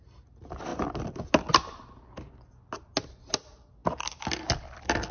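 Handling of a plastic toy jar: its screw-top lid unscrewed, then plastic lids and small toy pieces set down on a tabletop, giving a scatter of sharp clicks, taps and rustles in two clusters.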